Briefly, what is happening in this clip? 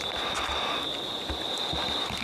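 Footsteps on the forest floor: a person walking through brush and leaf litter, with irregular scuffs and steps.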